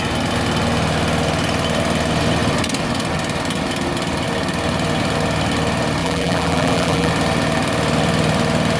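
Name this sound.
small engine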